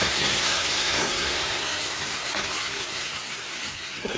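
Dry jasmine rice pouring from a sack into a clear plastic storage container: a steady hiss of grains that fades gradually as the pour goes on, with a single light tick about two and a half seconds in.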